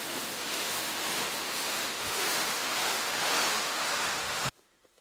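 Leafy maple branches rustling and swishing through grass as an armful of brush is gathered and dragged: a steady rustle that cuts off abruptly about four seconds in.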